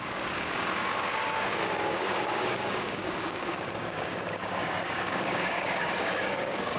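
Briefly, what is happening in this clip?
Several quad bikes (ATVs) ride past one after another on a muddy track, their engines running at low revs.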